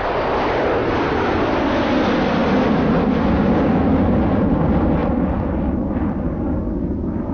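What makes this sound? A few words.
rushing noise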